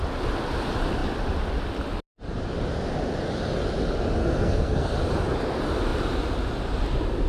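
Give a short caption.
Surf washing up the beach with wind buffeting the microphone, a steady rushing noise.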